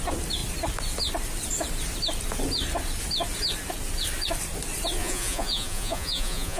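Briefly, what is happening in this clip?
Country chicken chicks peeping.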